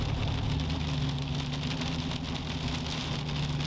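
Pickup truck driving, heard from inside the cab: a steady low engine hum under an even hiss of tyres and road noise.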